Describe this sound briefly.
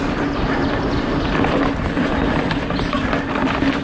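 Mountain bike rolling fast along a dirt singletrack: a steady rumble of tyres and drivetrain with the bike rattling, and sharp knocks now and then as it goes over bumps.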